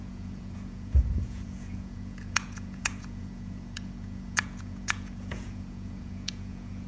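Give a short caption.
Scattered small sharp clicks and ticks over a steady low hum.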